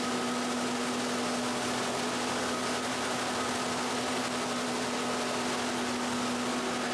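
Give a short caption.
LDPE film washing line running: a steady machine hum from its motors and paddle shafts, with an even hiss of churning, splashing water.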